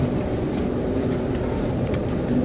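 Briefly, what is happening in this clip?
Supermarket ambience.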